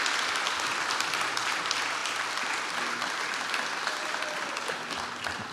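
A congregation applauding, fairly faint, dying away near the end.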